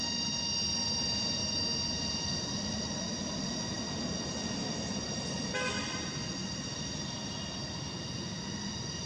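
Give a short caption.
A continuous chorus of cicadas holding a steady, ringing drone.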